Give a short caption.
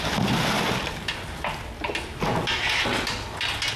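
Cardboard box flaps and plastic packaging crinkling and rustling while a small engine is lifted out of its box.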